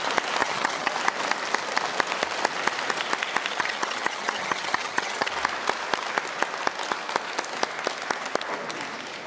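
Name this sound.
applause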